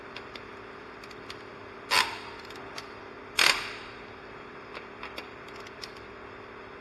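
Metal hand tools clinking and clanking against a car wheel, with two loud sharp clanks about two and three and a half seconds in and fainter clicks in between, over a steady hum.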